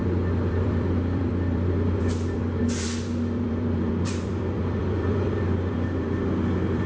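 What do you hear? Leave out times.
Metrolink F59PH-series diesel-electric locomotives idling with a steady low drone.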